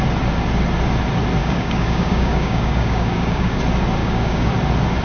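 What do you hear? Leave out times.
A JR West 221 series electric multiple unit running along the line, heard from inside the passenger car as a steady low rumble of wheels on the rails and running gear.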